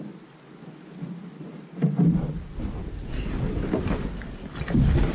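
Camera being handled and moved: muffled bumps, knocks and rustling with low rumbling wind noise on the microphone. It is quieter for about two seconds, then grows, with the loudest knocks near the end.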